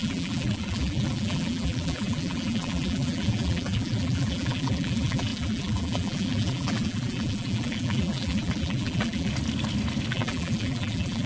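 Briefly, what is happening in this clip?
Fish fillets frying in hot oil in a nonstick pan: a steady sizzle with fine crackles.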